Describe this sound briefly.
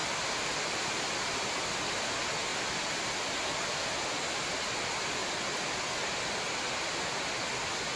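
Steady, even rushing noise spread across low and high pitches, with no shuttle hits, shoe squeaks or voices standing out above it.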